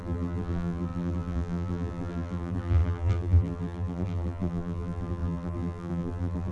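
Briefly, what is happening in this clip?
Airstream of a paraglider in flight buffeting the camera microphone: a steady, loud low wind rumble.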